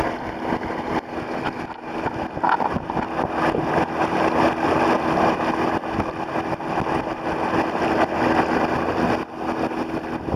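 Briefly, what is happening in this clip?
The motor of the boat towing the kayak runs with a steady hum, over water rushing along the kayak's hull at speed.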